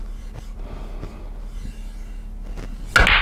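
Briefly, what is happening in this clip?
A snooker shot.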